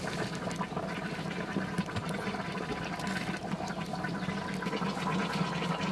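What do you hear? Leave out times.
Steady, continuous rushing of water with no breaks.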